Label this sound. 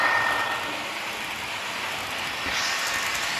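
model train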